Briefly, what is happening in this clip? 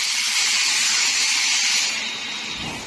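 Sofa compression roll-packing machine running with a steady hum and hiss.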